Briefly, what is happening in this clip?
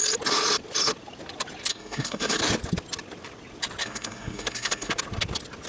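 A handheld power tool running in short bursts on a galvanised steel gate frame, with frequent sharp metal knocks and clanks.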